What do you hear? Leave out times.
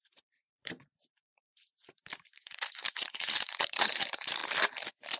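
A trading card pack's wrapper being torn open by hand.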